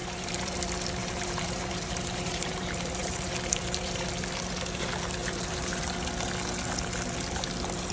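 Hot spring water pouring and trickling over rock close by: a steady running-water sound with a faint, steady low hum underneath.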